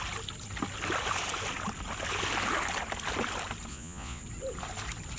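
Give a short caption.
Plastic bucket scooping muddy water out of a shallow pool and throwing it aside, with repeated splashing and sloshing. The pool is being bailed out to drain it for catching fish.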